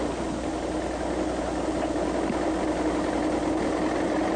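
An engine idling: a steady low hum with one held tone. There is a brief click near the end.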